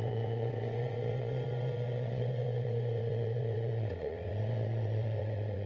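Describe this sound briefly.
Kawasaki Z1000SX's 1043 cc inline-four engine running under way at steady moderate revs, the note sagging slowly.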